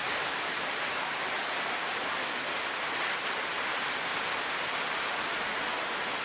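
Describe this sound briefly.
Steady rain falling, an even, unbroken hiss with no thunder or other sounds breaking through.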